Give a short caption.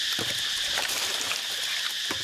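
Dry sticks knocking and clattering as they are laid one by one over a clay pot.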